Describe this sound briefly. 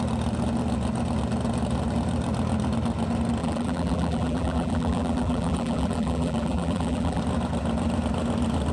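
Supercharged engine of a Hallett Barron Sprint flat-bottom race boat idling loudly and steadily.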